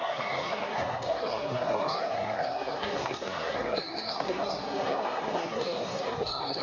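A basketball being dribbled on a hardwood gym floor, with repeated short bounces, over steady crowd chatter echoing in a large hall.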